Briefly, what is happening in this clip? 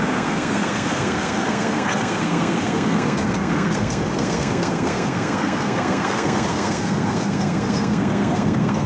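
Tram running along its tracks, heard from on board.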